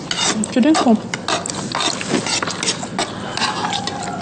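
Cutlery clinking and scraping against food containers as people eat at a table, a series of short, sharp clicks and scrapes.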